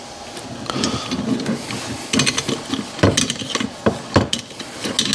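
Nylon locking nut being run down onto a grade 8 bolt through a steel plate with a hand wrench: steel clinks and clicks, irregular and sharp, as the wrench is turned and repositioned, with rustling of hands and sleeves.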